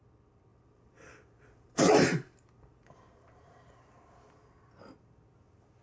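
A man sneezes once, loudly, about one and a half seconds in, with a short faint sound about a second before it.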